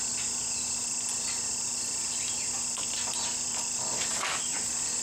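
Steady high insect chirring in the background, with a few small clicks and one sharper tap about four and a half seconds in as the plastic cover is set back onto the motorcycle's handlebar brake fluid reservoir.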